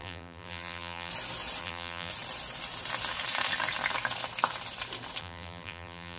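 Batter-coated kangkong (water spinach) leaves sizzling and crackling in hot cooking oil. The sizzle jumps up about half a second in as the leaves go into the oil, with scattered pops, and eases off toward the end.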